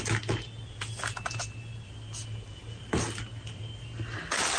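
Light taps and rustles of paper stickers, notepads and packaging being handled, with a brief louder crinkle of packaging near the end.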